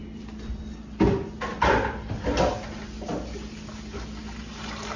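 Mesh straining bag full of wet blended coconut pulp being gathered, twisted and squeezed over a stainless steel bowl: a few short knocks and rustling scrapes in the first half, then quieter squeezing as the coconut milk starts to run out into the bowl.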